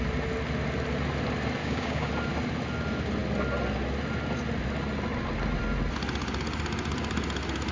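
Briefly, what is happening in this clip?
Heavy diesel construction machinery running.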